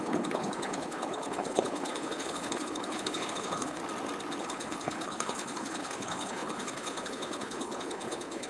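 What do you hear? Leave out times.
Small live-steam garden-railway locomotive (Roundhouse Elsa) running: rapid exhaust beats and steam hiss, with occasional sharp clicks.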